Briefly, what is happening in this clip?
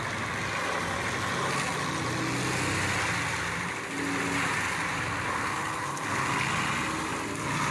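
Tracked forestry mulcher working: its Cat C18 six-cylinder diesel engine running under steady load while the front mulching rotor grinds through soil, roots and brush. Steady, dense machine noise with a hum that swells and fades.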